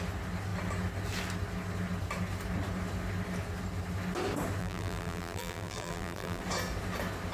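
Small metallic clinks and knocks of a regulator and fittings being handled on a welding gas cylinder, with a louder knock about four seconds in, over a steady low hum.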